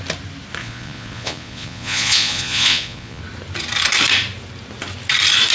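Military surplus wire-mesh snowshoes scraping and clattering on a concrete floor as they are walked in: a few light clicks, then three scuffing steps about a second and a half apart.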